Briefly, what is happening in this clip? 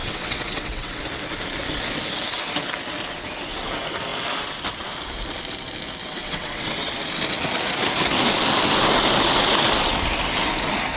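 Two 3D-printed RC snow tanks driving on a snow track: their brushless motors whine, rising and falling in pitch as they speed up and slow, over a rushing noise from the tracks.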